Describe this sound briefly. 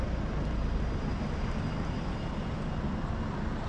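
Steady outdoor city ambience with a low rumble.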